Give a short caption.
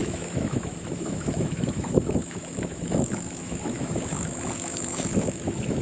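Wind on the microphone and small waves slapping against the hull of a fishing boat, in short irregular splashes, over a faint steady low hum.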